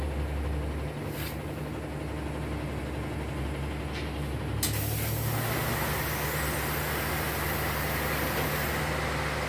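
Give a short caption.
NefAZ 5299 city bus heard from inside the passenger cabin while under way: a steady low engine drone that shifts in pitch a few times.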